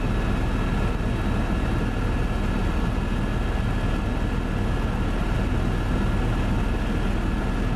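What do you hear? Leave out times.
Helicopter in cruise flight heard from inside the cabin: a loud, steady drone of rotor and engine with a few constant high whining tones over it.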